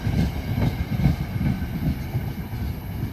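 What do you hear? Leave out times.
NJ Transit Comet commuter coaches rolling past on the rails with a steady low rumble.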